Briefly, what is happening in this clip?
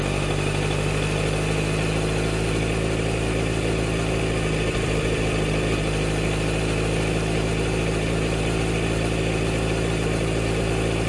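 Kawasaki Z900RS 948 cc inline-four engine running at steady low revs through its full-system exhaust while the motorcycle rolls along.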